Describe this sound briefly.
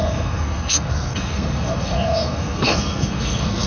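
Outdoor animal calls over a steady low rumble of distant traffic.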